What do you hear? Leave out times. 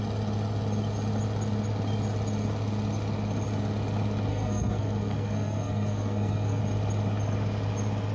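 Caterpillar D6R XL bulldozer's diesel engine running steadily.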